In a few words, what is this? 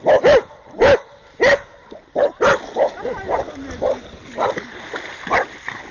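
dog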